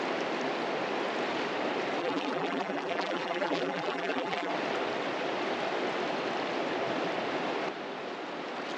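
Steady rushing of a shallow, rocky river flowing over stones; the level steps down a little about seven seconds in.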